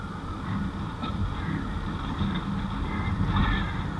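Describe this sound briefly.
Motorbike riding along a country road, heard from the bike: a steady low rumble of engine, tyres and wind.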